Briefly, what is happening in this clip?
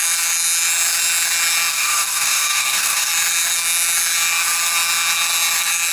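Electric scroll saw running steadily while its blade cuts a curve in a coconut-wood board.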